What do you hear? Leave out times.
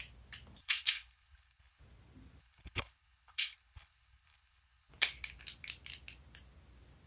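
A glass nail polish bottle and its plastic screw cap being handled: scattered sharp clicks and taps in small clusters.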